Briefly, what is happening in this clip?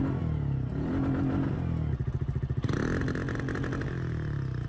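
Small engine of a Polaris youth side-by-side revving up and down again and again as its rear wheels spin in loose sand, stuck and unable to pull out.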